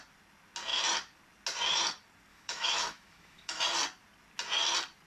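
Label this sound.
spoon scraping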